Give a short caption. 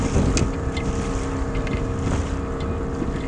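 Old 8 hp Yamaha two-stroke outboard motor running steadily at trolling speed, with a low, even drone, and wind buffeting the microphone.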